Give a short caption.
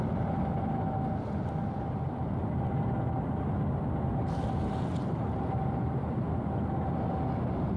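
Steady low rumble of a ship's engine mixed with water and wind noise on the microphone, with a faint high whine that comes and goes.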